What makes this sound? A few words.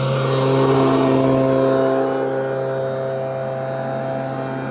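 engine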